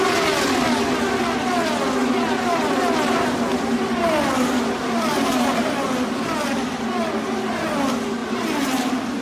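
The IndyCar field's 2.2-litre twin-turbo V6 engines go past one after another. Each car's note falls in pitch as it passes, over a steady engine drone.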